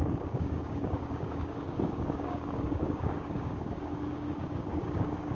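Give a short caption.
Motorcycle on the move, heard from the rider's position: the engine runs at a steady cruise under wind rushing over the microphone.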